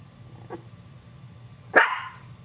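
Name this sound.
dog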